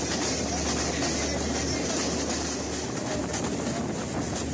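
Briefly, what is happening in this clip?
Passenger train carriage running along the track, heard from an open window: a steady rumble of wheels on the rails with clickety-clack.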